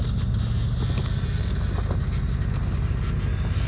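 Off-road vehicle engine running steadily at low revs, a constant low hum with a few faint clicks over it.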